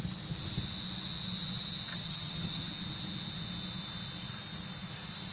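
Steady, high-pitched insect chorus, a dense shrill drone of many insects going on without a break, over a faint low rumble.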